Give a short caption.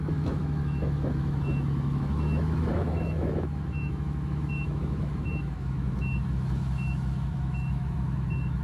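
Diesel dump truck engine revving up and running hard to drive the hydraulic hoist as the loaded bed tips.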